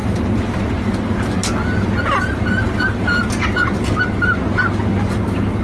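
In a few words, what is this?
chicken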